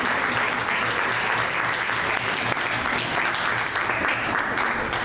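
Audience applauding, a steady dense clapping that begins to die away near the end.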